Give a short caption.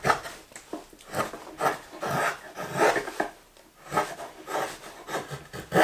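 Svante Djärv drawknife shaving a green maple spoon blank held in a shavehorse.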